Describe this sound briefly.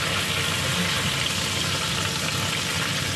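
Chicken breast fillets frying in hot oil in a nonstick pan.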